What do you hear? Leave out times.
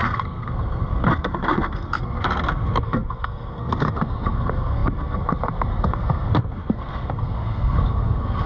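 Steady wind rumble on the microphone, with scattered sharp clicks and metal clinks of hand tools being handled in a plastic toolbox.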